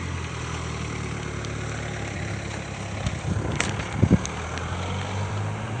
Sound effects > Vehicles
van takeoff
Van pulling out of parking lot. Recorded with my phone.
vehicle, motor, automobile, drive, driving, car, engine